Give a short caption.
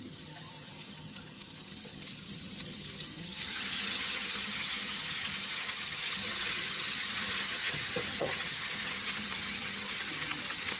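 Slices of venison sizzling on a hot griddle plate.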